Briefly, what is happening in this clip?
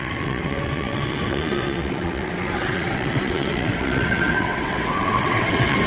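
Two coupled West Midlands Railway Class 323 electric multiple units passing along the platform. The wheels rumble steadily on the rail with high whining tones over them.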